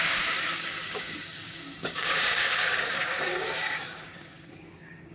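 Hot water poured into semolina just roasted in hot ghee in a steel kadai, hissing and sizzling as steam bursts up. A second surge of hissing comes about two seconds in, then it dies away.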